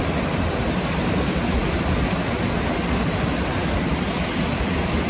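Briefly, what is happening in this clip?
Steady rushing noise of wind buffeting the microphone over running water.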